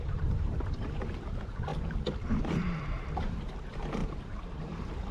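Wind buffeting the microphone of a kayak-mounted camera on a river, with water lapping at the hull. A couple of sharp knocks sound about two and three and a half seconds in, and a brief falling-pitched call comes between them.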